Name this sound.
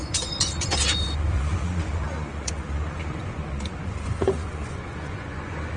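spatula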